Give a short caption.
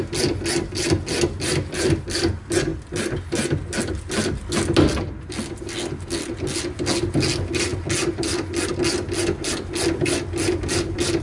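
Socket ratchet wrench working back and forth on a strut top nut, a steady rasping ratchet rhythm, tightening the nut to draw a Suzuki Carry's front strut rod up through its mount.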